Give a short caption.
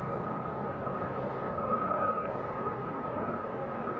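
Union Pacific manifest freight train rolling past, a steady rumble of its wheels on the rails.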